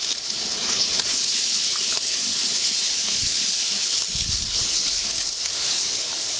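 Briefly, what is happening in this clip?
Steady loud high hiss with scattered crackles from a burning wax-and-cooking-grease buddy burner as it is being put out.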